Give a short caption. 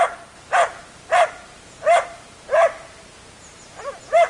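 Dalmatian barking angrily: about twenty sharp barks in quick bouts of two to five, with short pauses between bouts.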